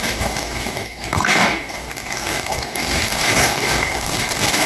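Grey plastic mailer bag crinkling as it is handled and pulled open by hand, with one sharp, louder crackle about a second in.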